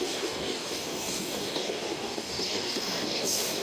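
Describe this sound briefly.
Freight wagons loaded with long steel rails rolling through railway turnouts: a steady rumble of wheels over the points, broken by repeated metallic clangs and ringing as the ends of the carried rails knock together at the switches, with brief high wheel squeals.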